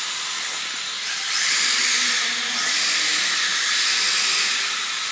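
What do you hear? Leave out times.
Small electric RC model aircraft flying.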